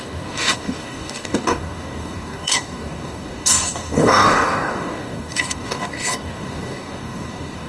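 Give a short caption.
Camping tableware being handled and set down: scattered clinks and knocks of cups and dishes, a few of them ringing briefly.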